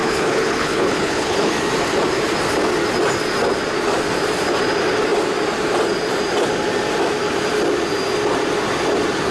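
China Railway CRH high-speed train running on its track: a steady rail rumble with a steady hum in the middle register and faint higher whines, unchanging throughout.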